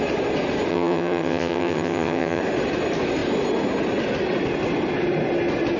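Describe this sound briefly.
EP2D electric multiple unit running past close by, a loud steady rumble of wheels on rail with a whine that slowly falls in pitch.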